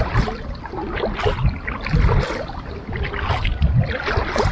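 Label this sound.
kayak paddle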